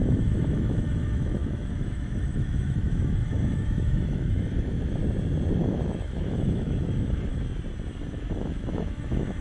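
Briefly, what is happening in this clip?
RC tricopter's electric motors and propellers whining in flight, the pitch drifting up and down as the throttle changes. Wind buffeting on the microphone rumbles loudly under it.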